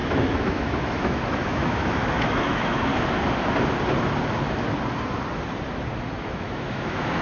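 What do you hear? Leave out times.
Road traffic at a city street junction: vehicle engines running and pulling away under a steady wash of traffic noise.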